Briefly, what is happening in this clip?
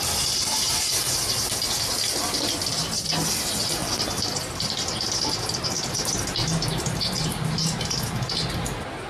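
Food bubbling and sizzling in a pan under a glass lid.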